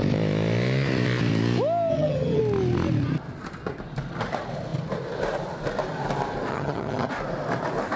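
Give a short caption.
Dirt bike engine revving as it rides past.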